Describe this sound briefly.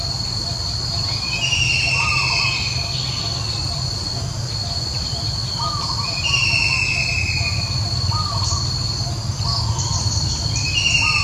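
Forest ambience: a steady high insect drone.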